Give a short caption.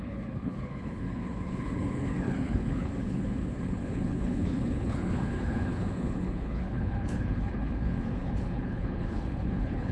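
Tram riding along its rails with a steady low rumble. Over it runs an electric motor whine that glides down and back up in pitch several times.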